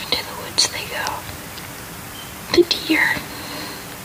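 A person whispering faintly, with a few sharp clicks, the loudest about three-quarters of the way through.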